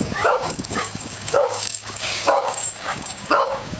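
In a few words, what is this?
dog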